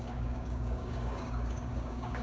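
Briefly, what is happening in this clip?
Water trickling and bubbling steadily from an aquarium video playing on a TV, with a steady low hum underneath.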